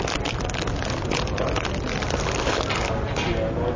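Plastic Moon Pie wrappers crinkling as packages are handled and one is pulled from the shelf: a run of small crackles that thins out near the end.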